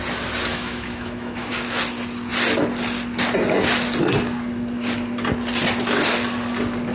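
Rustling and knocking of plastic hearse-prop parts being handled during assembly, a few short bursts with the loudest about four seconds in, over a steady low hum.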